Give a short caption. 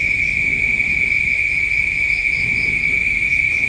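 Crickets trilling: one steady high-pitched tone, with fainter pulsing chirps above it.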